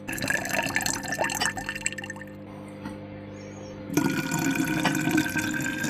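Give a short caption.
Liquid soft-bait plastic (plastisol) running from a jug's spigot into a glass measuring cup, the pitch rising as the cup fills.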